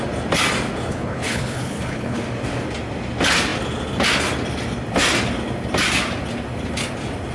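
Freight train of oil tank wagons rolling slowly past: a steady low rumble of the wheels, with sharp clacks as the wagons' wheel sets cross a rail joint, coming in pairs less than a second apart.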